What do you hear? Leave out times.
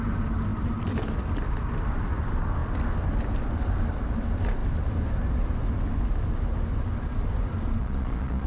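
Riding noise of an early-1970s Peugeot UJ-10 ten-speed bicycle on the move, picked up by a clamp-mounted action camera: a steady rumble of wind and rolling tyres.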